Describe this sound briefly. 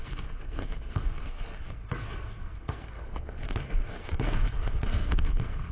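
Basketball dribbled on a hardwood gym floor.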